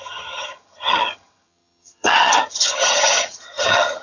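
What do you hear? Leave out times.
A man's heavy, breathy exhales, about eight in a row with short pauses between, close to a clip-on microphone, as he strains bent over his work.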